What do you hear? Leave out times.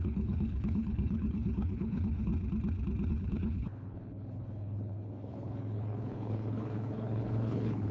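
Harley-Davidson Shovelhead V-twin engine running in a few separate takes that change abruptly.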